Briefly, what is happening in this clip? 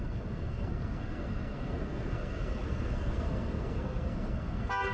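Steady low rumble of city street traffic.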